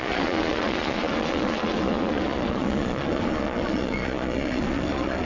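Lockheed/Canadair CF-104D Starfighter's J79 turbojet running at low power as the jet taxis: a loud, steady jet rush and whine that eases gradually.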